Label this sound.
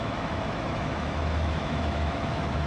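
truck engine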